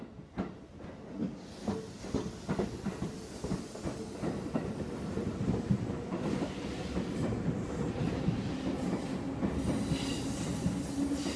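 Seibu Tamako Line electric train pulling out of the station and running past over the points, its wheels clacking over rail joints and switch gaps, with rumble building as it gathers speed. A steady hum comes in around the middle, with a faint high wheel squeal.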